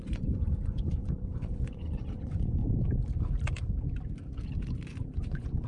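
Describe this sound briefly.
Wind buffeting the microphone over water sounds around a small open boat, with the rumble swelling and fading. Through it come many small, sharp clicks and rustles as a blue crab is picked out of the nylon mesh of a crab net.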